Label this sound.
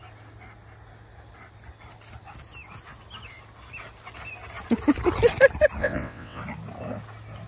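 dog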